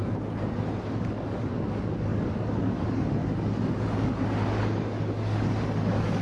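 Steady drone of a tour boat's engine under wind noise on the microphone and the wash of choppy river water.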